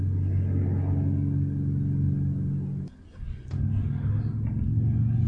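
Motorbike engine running steadily in one spot: a low, steady hum that drops out briefly about halfway through and then comes back.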